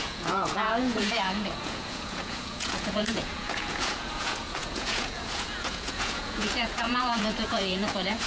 Chethalloor, Kerala, Indien - Cricket being played next to an ancient indian bath
A dry grass field, boys playing cricket, chanting songs from the nearby Shiva- and Kali Temple, a motorbike starting and driving through the playground, a man and than later a women pass by the path in which i am recording next to. When I turn around there is a huge rectangle basin with stairs leading down towards the water on one side and a washing house for women to hide themselves while bathing. Two women washing there clothes besides the washing house.